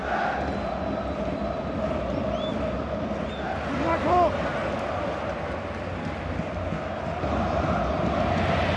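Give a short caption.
Stadium crowd noise from a large football crowd: a steady mass of chanting and shouting.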